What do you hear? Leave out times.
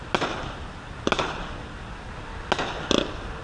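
A consumer fireworks cake firing.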